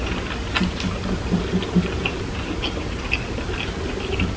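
A person chewing a mouthful of burger, with faint, scattered wet clicks and ticks of the mouth.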